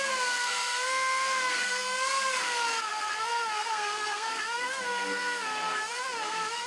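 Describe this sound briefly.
Air-powered dual-action (D/A) sander running a 3000-grit sanding pad over a car's clear coat for the final sand before buffing: a steady high whine over a hiss of air.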